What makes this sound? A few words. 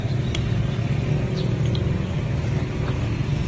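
wind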